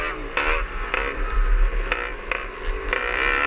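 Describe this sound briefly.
Onboard sound of a Greeves Hawkstone two-stroke single-cylinder scrambler engine under race load, revving up and down over and over as the rider works the throttle over the rough course. Wind rumbles on the microphone throughout, with frequent knocks and rattles as the bike hits bumps.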